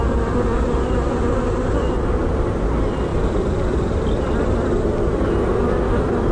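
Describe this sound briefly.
Honeybees buzzing in a steady, continuous hum around an opened hive box as a frame full of bees is lifted out and set back in.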